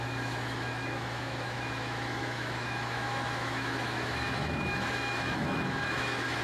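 A steady low mechanical hum, with two short, louder scuffling bursts about four and a half and five and a half seconds in from puppies tussling over a stuffed toy.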